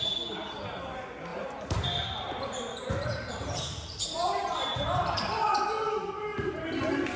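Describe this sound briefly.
Indoor volleyball play in a gym: players calling to one another over repeated ball contacts, echoing in the hall, with short high squeaks now and then.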